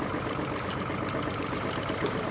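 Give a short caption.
Boat engine running slowly.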